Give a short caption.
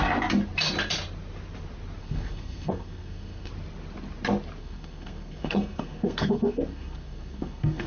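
Irregular light taps and clatters on a white plastic bowl, some coming in quick clusters.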